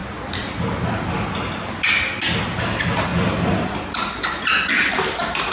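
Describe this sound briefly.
Metal spoon clinking and scraping against a ceramic plate of fried rice.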